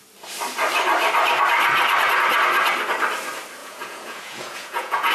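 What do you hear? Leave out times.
Crayola wax crayon scribbling on paper laid on a wooden table: fast back-and-forth scratchy strokes.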